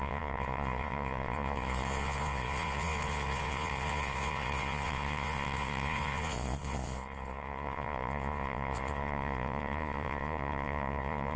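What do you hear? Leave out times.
Harley-Davidson Road Glide's V-twin engine running steadily under way, with wind and road noise on the helmet-mounted GoPro's microphone. The high rush of wind drops and comes back a couple of times.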